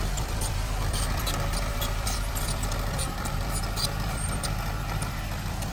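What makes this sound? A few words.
diesel engine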